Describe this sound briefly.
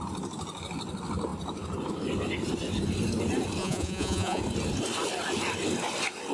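Passenger train running at speed, heard from inside the carriage, its wheels clattering over the rail joints.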